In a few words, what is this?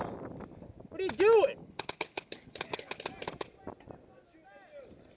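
paintball marker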